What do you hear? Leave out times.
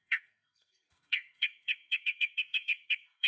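Yellow-vented bulbul (trucukan) calling: two pairs of sharp chirps.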